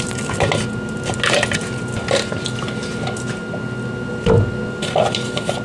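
Light knocks and scrapes as seitan dough is pulled out of a plastic food-processor bowl. About four and a half seconds in comes a dull thud as the dough lump is set down on a wooden counter, followed by a sharp knock. A faint steady hum runs underneath.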